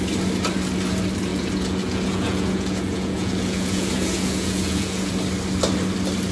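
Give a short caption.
Food sizzling as it is stir-fried in a wok, with a metal ladle scraping and clanking against the wok now and then.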